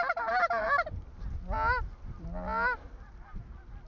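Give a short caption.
Snow goose calling: high, yelping honks repeated quickly in runs of many overlapping calls, with short lulls between the runs, over a low rumble.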